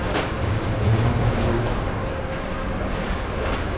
The Squaire, Frankfurt (Main) Flughafen - walking in the hall
Frankfurt airport, the Squaire business area, walking through the hall down to the ICE station
(Sony PCM D50, Primo EM172)